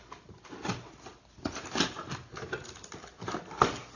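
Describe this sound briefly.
Fingers pulling and picking at a cardboard box's flaps and packing tape, making irregular scratchy clicks and crackles.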